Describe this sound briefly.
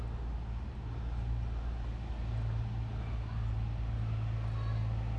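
A car engine idling.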